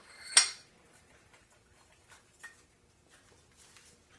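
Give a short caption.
Metal parts of a 2x72 belt grinder's work rest clinking and knocking as they are handled, with the table plate lifted off its support.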